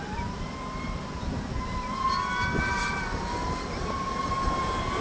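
Radio-control balsa Focke model plane in flight: a steady motor-and-propeller whine whose pitch wavers slightly up and down as it passes overhead.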